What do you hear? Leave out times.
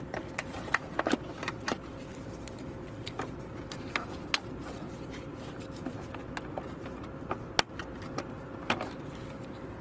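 Irregular sharp plastic clicks and small metal tool ticks as push-clip plugs are pried out of a plastic engine-bay cover with a small flat-head screwdriver, over a steady outdoor background hum.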